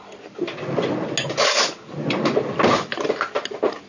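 A spoon scraping and knocking in a bowl of salad as it is scooped out: a run of short scrapes and clatters, the loudest about three quarters of the way through, then a few small clicks.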